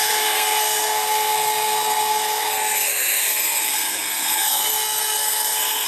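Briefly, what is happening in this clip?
Electric hot air brush running: its small fan motor gives a steady high whine with rushing air.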